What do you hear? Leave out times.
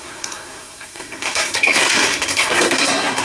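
Steel floor jack being worked and moved on a concrete floor.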